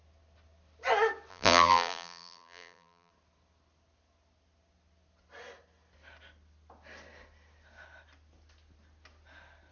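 A framed photograph's glass smashing on the floor with a loud crash about one and a half seconds in, just after a short loud burst of sound. Faint, uneven sobs and sniffs follow in the second half.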